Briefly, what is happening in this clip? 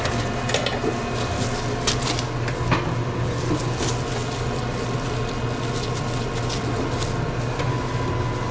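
Steady low hum of sandwich-counter kitchen equipment.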